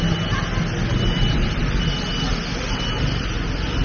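City street ambience: a steady low rumble of traffic with people talking in the background, and a faint short high beep repeating about once a second.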